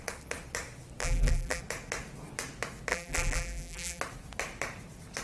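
Chalk writing on a chalkboard: a string of sharp, irregular taps and short scratches as the chalk strikes the board and lifts off between strokes.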